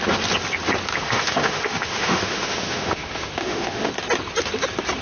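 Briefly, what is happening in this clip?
Yoked pair of oxen plodding over tilled soil: irregular soft footfalls and scuffs.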